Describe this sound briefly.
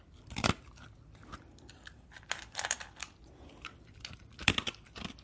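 Chewing with loud, irregular crunches, about a dozen strokes spaced unevenly.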